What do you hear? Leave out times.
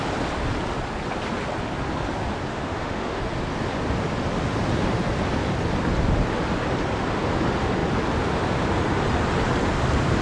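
Ocean surf washing steadily onto a rocky shore, with wind gusting over the microphone.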